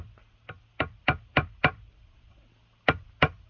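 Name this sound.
knocking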